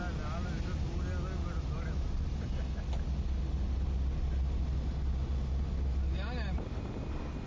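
Steady low rumble of a vehicle driving along a highway, heard from inside, with wind on the microphone. A brief wavering pitched sound cuts in about six and a half seconds in.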